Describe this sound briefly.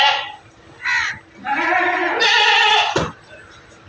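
A young calf bleating, about five separate calls.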